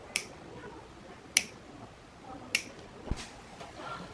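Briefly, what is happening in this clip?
Side cutters snipping cable-tie tails.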